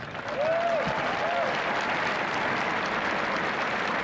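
Large outdoor crowd applauding, swelling in over the first second and then holding steady, with a few short calls from the crowd about a second in.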